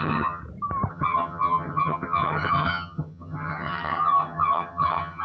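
Domestic fowl calling: a broader call at the start, then two runs of short repeated calls at about three a second, the first beginning about half a second in and the second about four seconds in, with a few sharp clicks among them.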